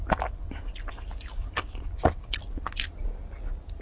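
Close-miked biting into and chewing a mooncake-style pastry: a quick series of sharp mouth clicks and soft crunches, over a steady low hum.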